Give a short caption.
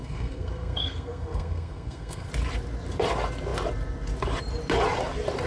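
Plastic spatula stirring onions and sofrito in a nonstick frying pan, with irregular scrapes and knocks against the pan.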